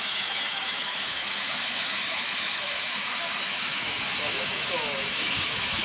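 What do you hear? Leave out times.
Narrow-gauge steam locomotive standing and venting steam: a loud, steady hiss with a thin high tone running through it, no exhaust beats.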